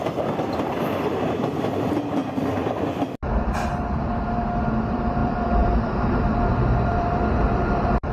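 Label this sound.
train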